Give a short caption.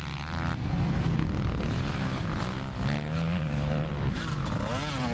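Motocross dirt bike engines revving hard and backing off, pitch rising and falling over and over with the throttle.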